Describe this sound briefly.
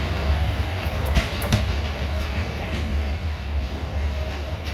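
Passenger train of coaches running away along the track: a low rolling rumble with occasional sharp wheel clicks over rail joints, fading steadily as the train recedes.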